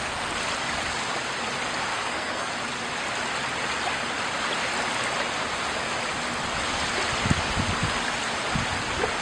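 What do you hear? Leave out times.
Small waves lapping at the water's edge: a steady wash of water.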